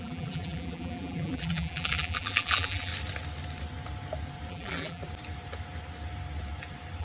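Crisp crunching of a toasted-bread sandwich filled with brie and apple slices being bitten and chewed: a run of crunches about one and a half seconds in, then a shorter one about four and a half seconds in.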